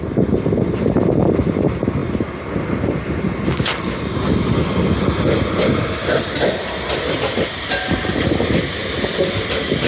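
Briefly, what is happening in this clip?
Nottingham Express Transit light-rail tram running.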